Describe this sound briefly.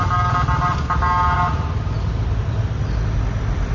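Road traffic.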